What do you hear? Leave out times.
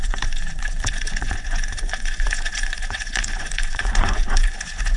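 Underwater sound picked up by a GoPro Hero 7 held on a pole during a freedive: a dense, steady crackle of small clicks over a constant high whine.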